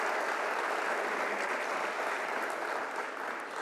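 Audience applauding with many hands clapping, tapering off near the end.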